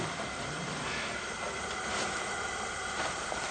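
Gas brooder burner running with a steady hiss, its mesh element glowing red-hot. A short voice is heard right at the start.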